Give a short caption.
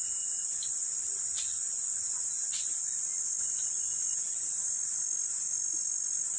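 Steady high-pitched insect chorus of the tropical forest, running without a break.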